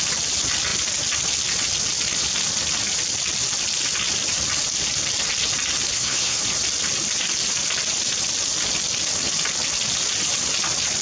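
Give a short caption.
Steady rain: a dense, even hiss of countless drops with a fine patter, unchanging throughout.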